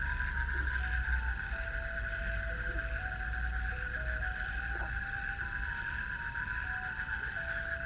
桃米里埔里鎮, Taiwan - Frogs chirping
Frogs chirping, Garbage trucks, Traffic Sound